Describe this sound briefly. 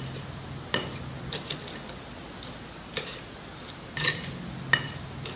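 Metal spoon scraping and clinking against a ceramic plate as it scoops through dry cement powder and small stones, in many irregular short clicks and scrapes.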